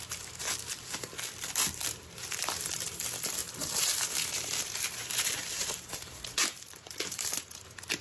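Clear plastic bag of whole coffee beans crinkling and crackling as it is cut with scissors and handled, in irregular crackles, with one louder crackle late on.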